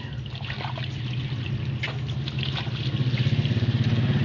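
Water splashing and trickling in a wash basin as a steering rack is scrubbed by hand with a rag. Under it an engine runs with a steady pulsing hum that grows louder over the last second and a half.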